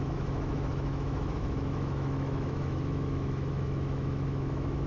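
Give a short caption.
Helicopter engine and rotors running steadily: a constant hum with a wash of noise that does not change.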